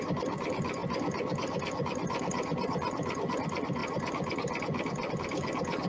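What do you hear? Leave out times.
Computerized embroidery machine stitching out a design, a steady run of rapid needle strokes with a constant hum.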